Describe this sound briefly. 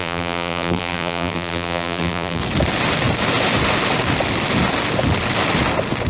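Heavy wind-driven rain pelting a vehicle's windshield and body, heard from inside the car.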